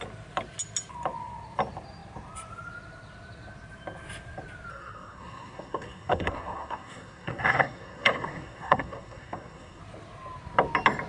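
Sharp metal clicks and clinks in small clusters as a black metal cane bolt on a wooden gate is worked up and down in its bracket and test-fitted. Behind it, a faint distant siren slowly rises and falls.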